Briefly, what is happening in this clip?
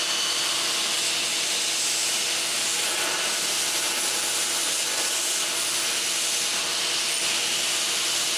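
Belt sander running with wooden knife grips held against the belt as they are shaped: a steady grinding hiss over the motor's hum.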